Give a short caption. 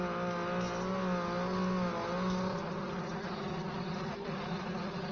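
Table router spinning a miter lock bit as a red oak board is fed past it along the fence. Its steady whine wavers slightly.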